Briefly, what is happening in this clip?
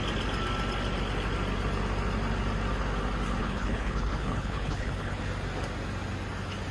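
A diesel passenger train pulls out of the station.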